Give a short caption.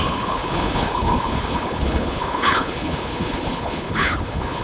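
Five short, high animal calls spaced irregularly over a faint steady hum; two of them carry a clearer, bending tone.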